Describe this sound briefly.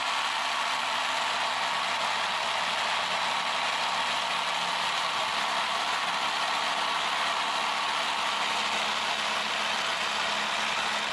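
Motor-driven LEGO model of a Toyota 4A-GE inline-four engine running: its plastic pistons, crank and valvetrain clatter and whir steadily.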